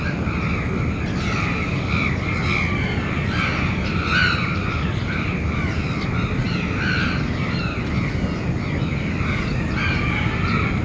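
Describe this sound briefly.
A crowd of crows cawing again and again, calls overlapping, over a steady low rumble of the city.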